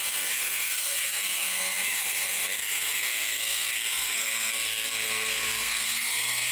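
Angle grinder with a cutoff wheel cutting through a steel engine-mount piece clamped in a vise: a steady, high-pitched grinding hiss and whine with no break.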